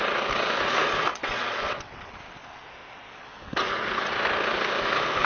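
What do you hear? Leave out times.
Drill bit in a milling machine's drill chuck cutting down through a metal plate, two holes in turn.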